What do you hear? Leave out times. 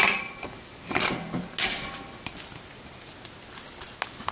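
Hands handling metal mounting hardware close to the microphone: quick, irregular clicks, taps and rattles in dense bursts with short pauses.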